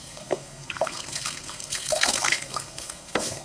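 Water splashing and sloshing in a plastic basin as a TV circuit board is dunked and swished by hand to wash it. The splashes come irregularly, loudest at the start.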